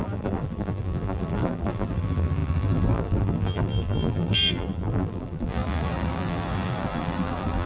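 Royal Enfield Bullet's single-cylinder engine running as the motorcycle rides by with its sidecar. A vehicle horn toots briefly about halfway through.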